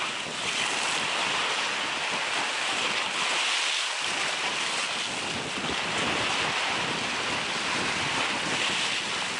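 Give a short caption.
Strong wind buffeting the microphone over a steady wash of choppy sea.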